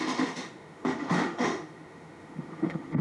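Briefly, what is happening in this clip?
Knocks and clatter of dishes and containers being handled.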